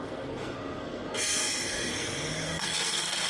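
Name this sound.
welder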